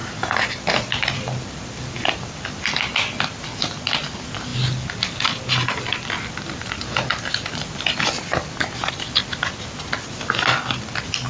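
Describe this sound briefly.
A sheet of paper being folded and creased by hand: short, irregular crackles and rustles as the paper is bent and pressed flat.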